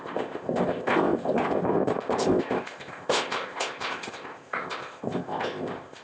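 A yearling horse's hooves knocking repeatedly on the floor of a steel stock trailer as it backs out of the trailer, the knocks easing off near the end as it steps down onto grass.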